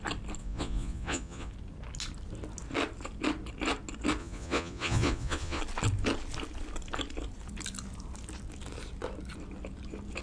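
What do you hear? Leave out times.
Close-miked chewing of crisp thin pizza crust made from black-rice dough.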